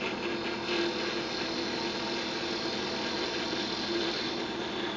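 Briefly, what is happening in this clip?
Milling machine spindle running at high speed while a wood-cutting bit bores a pillar hole through a CZ 455's wooden rifle stock. The rough cutting noise comes and goes in stretches over the steady motor hum as the quill is fed down.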